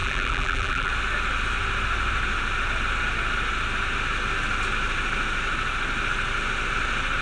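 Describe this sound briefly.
Go-kart engines idling in a steady, even drone with a constant hiss, with no revving or change through the whole stretch.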